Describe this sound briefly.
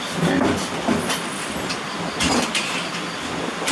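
A small hand tool cutting and prying at a nail sunk in a wooden block, giving a few sharp clicks and knocks.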